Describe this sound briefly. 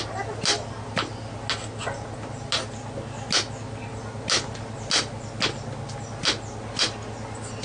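Kitchen knife slicing through a cucumber and tapping the wooden cutting board.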